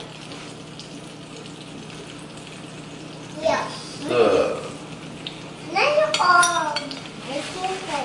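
Beaten eggs sizzling as they fry in a preheated pan on a gas stove, a steady hiss that runs under short bursts of talk in the second half.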